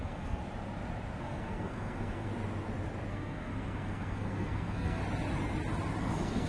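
City street traffic noise from passing cars, with a steady low hum that grows louder about halfway through.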